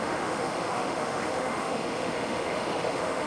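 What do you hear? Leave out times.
A steady motor hum from a running appliance.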